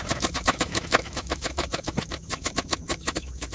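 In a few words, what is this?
knife chopping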